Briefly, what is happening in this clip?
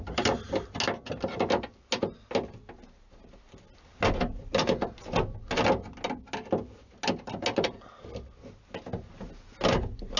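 Two screwdrivers prying and knocking at the seized rear liftgate latch mechanism inside a 2004 Toyota 4Runner's back door: an irregular string of metal clicks and knocks.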